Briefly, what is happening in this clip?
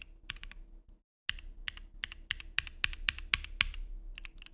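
Typing on a Bakeneko60 aluminium keyboard with stock, unlubed Kinetic Labs Husky linear switches (long-pole stems): a steady patter of keystrokes in runs broken by short pauses. The later part brings a faster, louder run.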